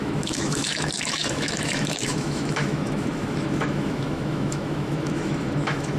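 Milk poured into a stainless-steel mixing bowl of egg-yolk batter, splashing for about two seconds, then stirred by a whisk that gives a few single ticks against the bowl.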